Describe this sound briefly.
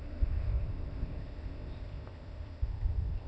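Ship at sea in a storm: a heavy low rumble of wind and sea.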